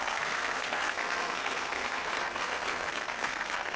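Studio audience applauding with dense, even clapping.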